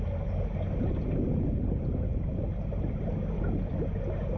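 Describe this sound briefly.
Narrowboat's inboard diesel engine running steadily at cruising speed, a low even hum, with water moving along the hull.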